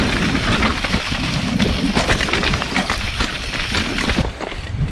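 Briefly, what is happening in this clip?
Mountain bike riding down a rocky dirt singletrack: tyres rumbling and crunching over dirt and stones, the bike rattling with frequent sharp knocks from rocks and roots.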